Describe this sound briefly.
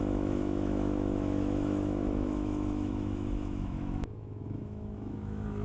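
Yamaha WR155R's single-cylinder four-stroke engine running steadily on the move, with wind on the microphone.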